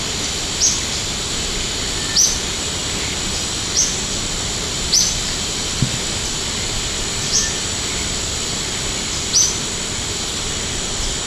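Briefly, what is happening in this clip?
Outdoor ambience of a steady, high insect drone.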